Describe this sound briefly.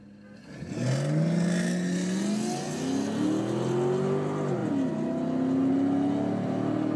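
V8 car engine heard from inside the cabin, running low and steady.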